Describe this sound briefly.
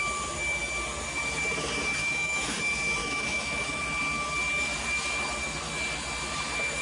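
Stick vacuum cleaner running steadily: an even, high motor whine over a rushing air hiss.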